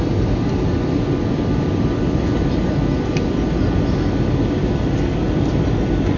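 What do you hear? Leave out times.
Steady cabin noise inside a jet airliner on approach: an even, deep rumble of engines and rushing air, with a few faint steady tones above it.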